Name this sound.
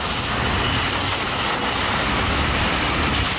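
road traffic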